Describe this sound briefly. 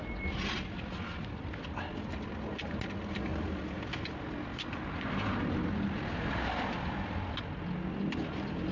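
Hands working in an engine bay, moving rubber hoses and the plastic timing cover.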